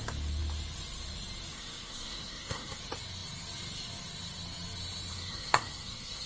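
A cardboard paint box being handled and turned over on a table: a low rumble of handling in the first second, then a faint steady hum with a few light taps, the sharpest about three-quarters of the way through.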